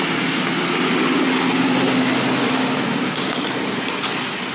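Low engine hum of a motor vehicle, swelling about a second in and then fading, with a couple of sharp clicks about three and a half seconds in.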